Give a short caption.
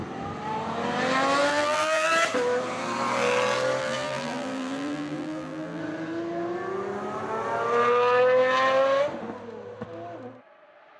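Pagani supercars' V12 engines accelerating hard on track, revs climbing steeply and breaking at each upshift, one car after another.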